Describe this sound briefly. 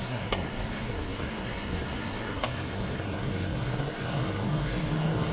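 BMW 135i's N54 twin-turbo inline-six heard from inside the cabin over steady road noise.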